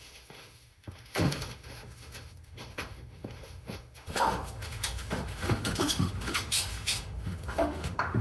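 Split firewood knocking and clattering as pieces are handled and stacked into bundles: a series of knocks, loudest about one and a half seconds in and again about four and a half seconds in, with quicker, lighter knocks after that.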